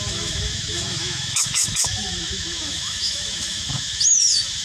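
Three short, sharp, high chirps about one and a half seconds in, then a high squeal that rises and falls about four seconds in, from an animal, over a steady high drone of insects.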